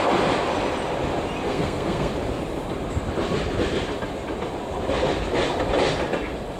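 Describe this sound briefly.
Freight train wagons rolling away over jointed track, their wheels clacking. The rumble fades steadily as the train recedes.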